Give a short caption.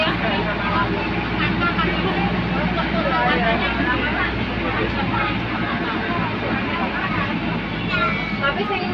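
Passengers' voices chattering inside a moving bus over the steady low drone of its engine and road noise.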